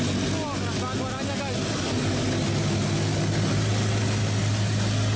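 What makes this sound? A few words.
car engine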